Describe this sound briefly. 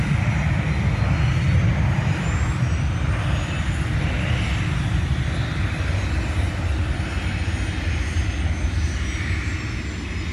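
Business jet engines running as several jets taxi past.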